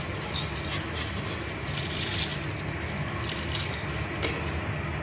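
Rice tipped from a metal bowl into a pot of water: a faint patter with a few soft splashes.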